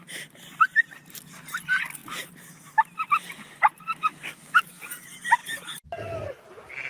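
A dog whining and yelping in many short, high-pitched cries over a steady low hum. About five and a half seconds in it cuts off suddenly, and a sheep bleats in one lower, drawn-out call.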